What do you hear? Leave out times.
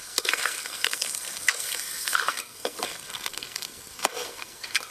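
Metal spatula scraping a wok and knocking against blue crab shells while they are stir-fried in curry sauce: irregular clacks and scrapes over a hiss of frying.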